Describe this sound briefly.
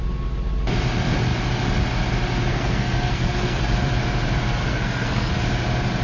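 Hydraulic excavator's diesel engine running steadily under work, heard from inside the cab.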